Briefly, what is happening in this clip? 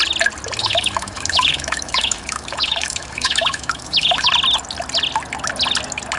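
Water trickling down the steps of a small rock garden water feature.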